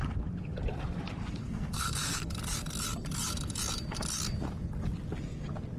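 Hoodie fabric rubbing and scraping over a body-worn camera's microphone, over a steady low rumble of wind and handling noise. A run of short scratchy rustles comes about two to four and a half seconds in.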